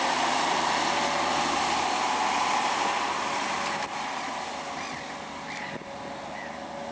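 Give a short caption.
John Deere tractor engine running steadily under load while pulling a power harrow and pneumatic seed drill through ploughed soil, its note dipping and rising again several times.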